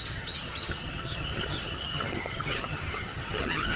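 A small bird singing a quick run of short, repeated falling notes, about four a second, that stops about half a second in. A brief louder noise comes near the end.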